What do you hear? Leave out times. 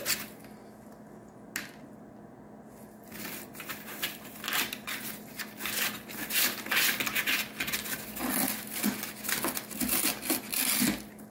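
A cockatoo tearing and chewing cardboard with its beak and rummaging through shredded cardboard in a box: irregular crackling, snapping and scratching, with a few short pauses. A faint steady hum runs underneath.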